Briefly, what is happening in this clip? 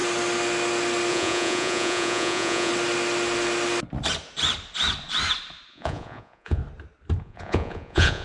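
Shop vacuum running steadily with a strong hum.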